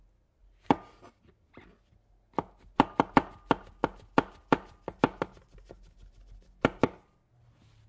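Large kitchen knife slicing button mushrooms on a wooden cutting board, the blade knocking on the board with each cut. A single knock comes about a second in, then a quick run of about three to four cuts a second, then two more knocks near the end.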